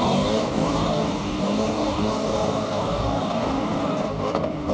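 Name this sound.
car engine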